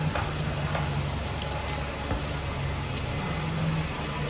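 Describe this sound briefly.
Double-decker bus's diesel engine running steadily at a stop, a low engine note with street traffic noise around it.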